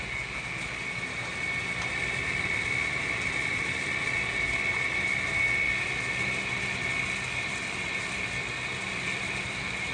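Blower fan of a homemade chilled-water fan coil unit, taken from a window-type air conditioner, running steadily with a high whine over a low hum.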